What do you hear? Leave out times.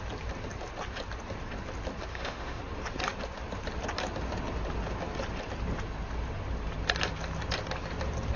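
Prairie dog drinking from a cage water bottle's metal sipper spout: irregular small clicks and ticks as its tongue works the spout, a few sharper ones among them, over a low steady hum.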